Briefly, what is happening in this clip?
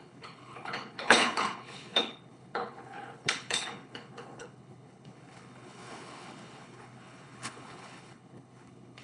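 Chopsticks fumbling and clattering against a plate and tableware in a run of sharp clicks and clinks.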